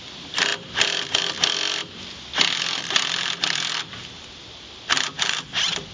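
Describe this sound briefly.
Cordless impact wrench hammering in short bursts on a rusted wheel bolt of a 1956 VW single cab truck.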